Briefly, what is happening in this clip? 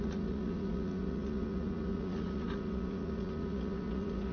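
Steady low hum with a few faint ticks over it.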